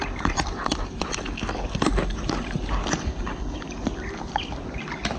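A dog gnawing a large stewed bone, its teeth cracking and crunching on it in irregular sharp clicks.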